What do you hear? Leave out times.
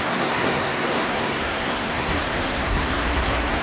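Steady rain falling on a muddy dirt road and trees: an even hiss of rainfall.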